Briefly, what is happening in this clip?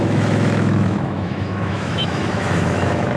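A long column of motorcycles and trikes passing by on a highway. Their engines make a continuous drone that swells and eases as successive groups of bikes go by.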